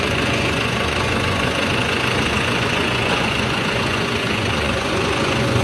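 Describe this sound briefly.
Forklift engine running steadily.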